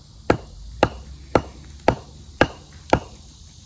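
Split firewood log used as a mallet, knocking on the top of a steel grill stake to drive it into hard ground: sharp wooden knocks, about two a second, seven strikes that stop a little after three seconds in. Crickets chirr faintly behind.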